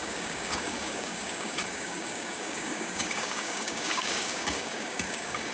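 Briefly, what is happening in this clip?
A steady high-pitched insect drone, with scattered sharp clicks and knocks over it.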